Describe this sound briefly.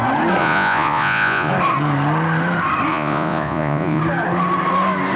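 Two drift cars sliding sideways in tandem, engines revving up and down repeatedly as the throttle is worked, with tyres screeching.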